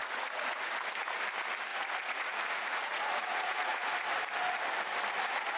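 Stadium crowd clapping steadily, a dense even patter of many hands.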